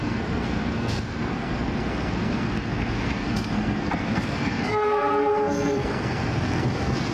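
CC 203 diesel-electric locomotive running light past the platform, its engine and wheels on the rails making a loud, steady din. It sounds its horn once, a chord of several tones lasting about a second, about four and a half seconds in.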